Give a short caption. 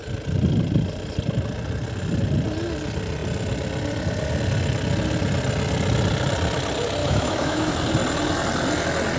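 Jeep engine running at low revs as the jeep crawls over bare rock, coming close and passing by.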